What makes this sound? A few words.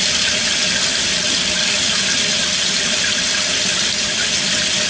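rushing noise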